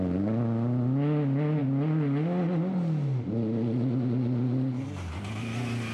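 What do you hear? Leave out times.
Lada rally car's four-cylinder engine revving hard on a gravel stage, its pitch repeatedly climbing and dropping as it shifts gears and lifts for corners, over several passes.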